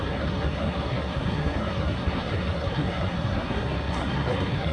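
Tonly TL859 mining dump truck's diesel engine running under load as the truck struggles up a muddy slope: a steady low rumble with a steady hum over it.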